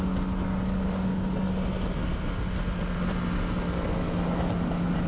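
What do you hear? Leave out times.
A motor vehicle's engine droning steadily under heavy wind and road rumble while driving.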